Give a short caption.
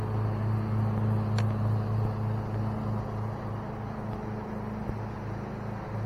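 A lawnmower engine running steadily, a low hum that gets a little louder and softer over time.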